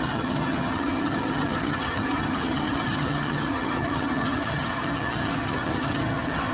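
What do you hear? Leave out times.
Countertop blender running steadily with a constant hum, mixing cake batter made from ready-made cake mix.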